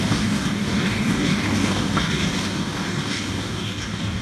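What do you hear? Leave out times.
BR Class 42 'Warship' diesel-hydraulic locomotive D832 'Onslaught' pulling away close by, its twin Maybach V12 engines under power.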